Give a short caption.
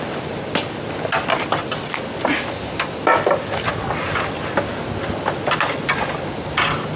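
Scattered sharp knocks and clicks at irregular spacing.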